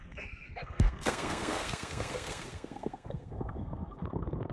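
Lake water splashing in the shallows around a toy monster truck: a sharp knock about a second in, then a burst of splashing, then muffled gurgling and sloshing heard from under the water.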